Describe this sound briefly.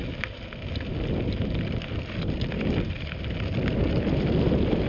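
Wind rushing over the microphone, mixed with a mountain bike's tyres rolling over a rocky gravel track, with scattered clicks and rattles from the bike.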